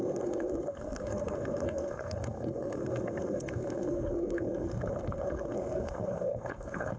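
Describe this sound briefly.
Underwater sound picked up by a camera below the surface: a steady droning hum with a fluctuating rumble beneath it and scattered faint clicks.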